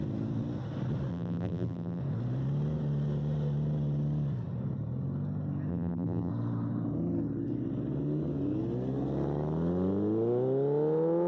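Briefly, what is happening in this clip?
Sport motorcycle engines revving and accelerating past, the engine pitch rising and falling several times.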